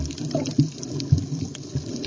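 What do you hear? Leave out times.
Muffled water sloshing and gurgling.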